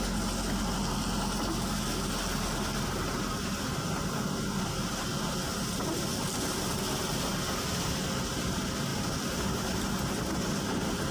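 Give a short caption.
Car driving on a rain-wet road, heard from inside the cabin: a steady low engine hum under the even hiss of tyres on wet asphalt and light rain.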